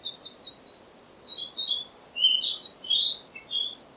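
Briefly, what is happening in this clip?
Small songbird singing faintly in high chirps.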